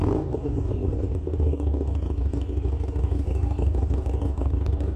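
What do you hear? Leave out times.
Harley-Davidson Iron 883 Sportster's 883 cc air-cooled V-twin being started through a Gallop Flying Comet 2-into-1 exhaust.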